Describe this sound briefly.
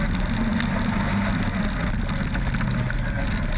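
Off-road vehicle's engine running under way on a dirt trail, its pitch rising and falling with the throttle over a steady low rumble.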